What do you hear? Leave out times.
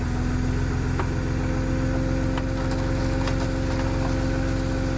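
Tow truck's engine idling steadily close by, a constant low rumble with a steady hum whose pitch shifts slightly a few times.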